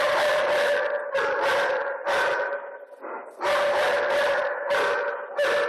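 An animal calling loudly over and over: about seven drawn-out calls, each around a second long, at a steady pitch, with short breaks between them.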